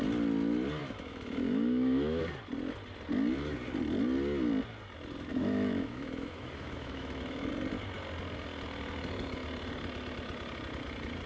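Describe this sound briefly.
Gas Gas two-stroke dirt bike engine, heard from the rider's seat, revving up and down in quick throttle bursts.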